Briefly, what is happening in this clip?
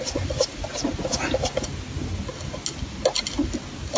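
A screwdriver driving small screws into the fuel shut-off valve cover on a Honda GX120 carburettor, with scattered light clicks and scrapes of metal on metal.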